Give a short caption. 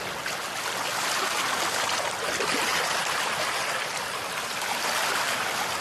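Sea waves washing against a breakwater.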